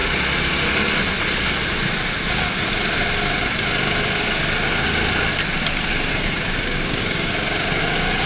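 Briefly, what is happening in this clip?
Go-kart engine running steadily under throttle.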